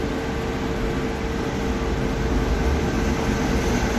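Steady mechanical hum: an even background noise with a constant mid-pitched tone and a low rumble underneath.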